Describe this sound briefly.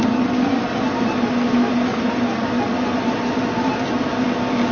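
RepRap Prusa Mendel 3D printer printing, its stepper motors whining steadily, with a low tone that keeps cutting out and coming back as the axes move.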